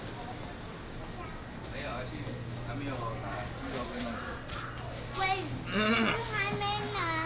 新庄子公有零售市場, Xinfeng Township - walking in the traditional market
Walking in the traditional market, vendors peddling, housewives bargaining, and girls gossiping
26 August 2017, ~08:00